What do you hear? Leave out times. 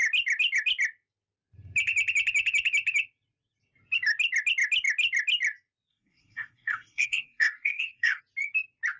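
Yellow-vented bulbul singing loudly.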